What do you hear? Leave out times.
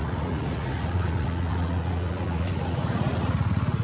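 A steady low rumble, like a vehicle engine running nearby.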